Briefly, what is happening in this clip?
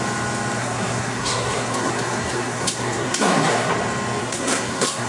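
A large knife cutting through a bigeye tuna.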